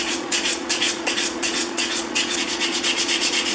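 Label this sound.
sandpaper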